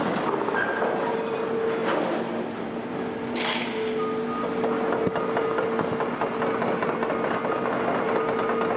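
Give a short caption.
Liebherr R930 demolition excavator running under hydraulic load as its shear cuts into a building.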